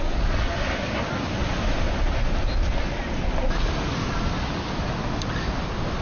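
Surf washing onto a sandy beach, a steady rush with wind rumbling on the microphone and faint voices of beachgoers in the background.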